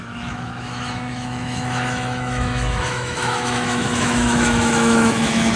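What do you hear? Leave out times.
Saito FG61TS four-stroke engine of a model Pitts biplane, running at steady throttle in flight.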